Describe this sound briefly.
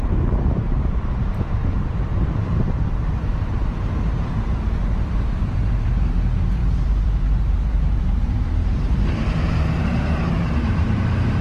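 2015 Ford F-350 dually pickup on the move: steady engine and road noise.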